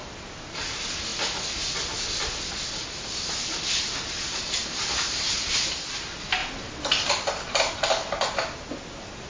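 Paper towel rubbing and wiping across a stainless-steel range hood, with a quick run of short sharp scuffs about six and a half seconds in and a deeper, louder rubbing near the end.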